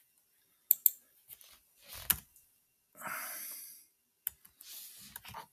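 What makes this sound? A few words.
computer mouse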